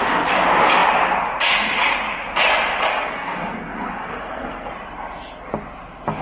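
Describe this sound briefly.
Ice hockey skates carving and scraping across the ice.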